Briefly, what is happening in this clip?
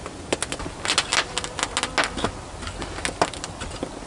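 A wood fire being lit in a smoker's firebox.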